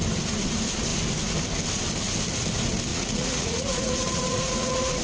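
Steady running noise inside a Mitsubishi Mirage's cabin while driving in rain, the engine and tyres mixed with rain on the windshield. A short held tone sounds from about three and a half to five seconds in.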